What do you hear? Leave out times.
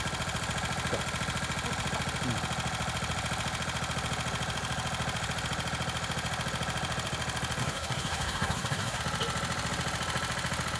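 Honda F510 tiller's 5-horsepower engine running steadily.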